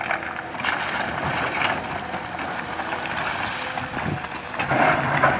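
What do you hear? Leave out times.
Tracked hydraulic excavator's diesel engine running under load, with its steel bucket scraping across a rocky slope and loose rock rattling down the bank in repeated rough surges as the slope is cut and dressed.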